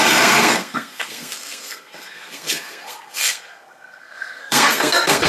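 Hand-held gas torch hissing with its flame lit, cut off abruptly about a second in. After a few quieter scrapes, a loud cluster of short bursts comes near the end.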